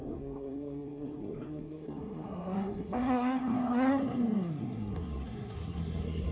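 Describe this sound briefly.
Motorcycle engine running at high, steady revs.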